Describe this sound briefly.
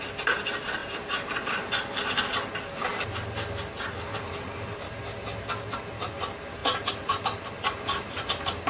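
Paintbrush scratching and stippling dry weathering pigment onto a plastic model tank's hull, in irregular bursts of fine scratchy clicks with short pauses between them.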